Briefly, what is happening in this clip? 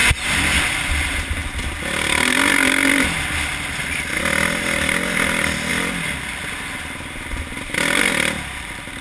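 KTM 350 SX-F four-stroke single-cylinder motocross engine, heard from the rider's helmet, revving hard and falling off again and again through gear changes and off-throttle stretches.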